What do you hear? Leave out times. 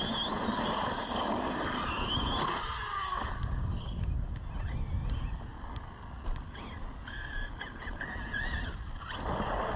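Arrma Big Rock 6S brushless RC monster truck being driven hard, its electric motor whining up and down in pitch again and again as the throttle is worked, over a heavy low rumble.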